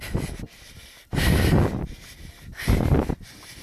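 A runner's heavy breathing: three noisy breaths hitting the microphone about a second and a half apart, the middle one loudest. She is out of breath from running up a gradual incline.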